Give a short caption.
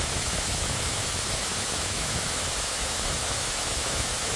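Waterfall pouring close by: a steady, loud rushing noise. Gusts of wind and spray coming off the falls buffet the microphone with flickering low rumbles.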